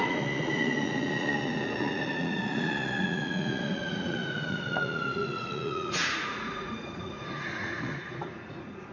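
Keikyu New 1000 series train's Siemens IGBT VVVF inverter whining, its stacked tones falling steadily in pitch as the train slows. About six seconds in comes a sudden short burst of noise, and after it the whine fades out.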